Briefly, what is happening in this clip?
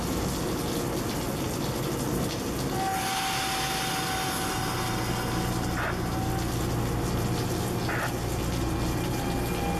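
New Jersey Transit electric commuter train pulling out of the station: a low rumble and a steady whine that rises slightly in pitch as it gets moving, with a couple of sharp clicks along the way.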